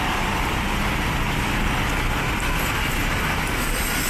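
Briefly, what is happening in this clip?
Steady city traffic noise in the rain: passing cars with a continuous hiss of tyres on wet road.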